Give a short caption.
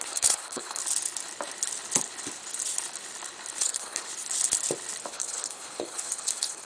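A mating pair of African pygmy hedgehogs moving on fleece bedding: steady rustling with many small, irregular clicks and taps.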